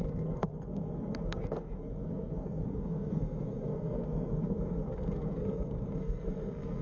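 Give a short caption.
Steady wind rumble on a bicycle-mounted camera's microphone as the bike rolls over asphalt.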